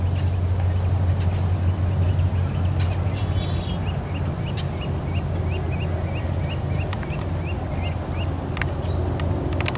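A bird calling a quick, even series of short rising notes, about two a second, for several seconds, over a steady low rumble. A few sharp clicks sound near the end.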